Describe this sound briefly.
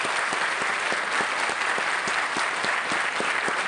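Audience applauding steadily, a dense mass of many hands clapping at once.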